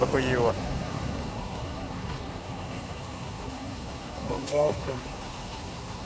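Steady low rumble of road traffic: vehicle engines running as a truck and a motorcycle move along a dirt road.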